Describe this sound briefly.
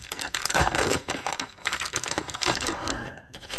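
1991 Upper Deck football trading cards being slid off a stack and flipped through by hand.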